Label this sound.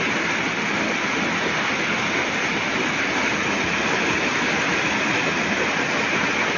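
rain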